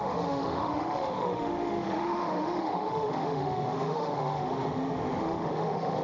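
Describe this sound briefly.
A field of World of Outlaws sprint cars' 410 cubic inch V8 engines running together around a dirt oval. Several engines overlap continuously, their pitches rising and falling as the cars accelerate down the straights and lift for the turns.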